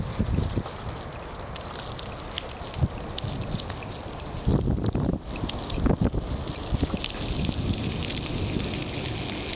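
Bicycle coasting over rough asphalt while a dog tows it on a leash. There is steady rolling noise with a low rumble and scattered light clicks and rattles.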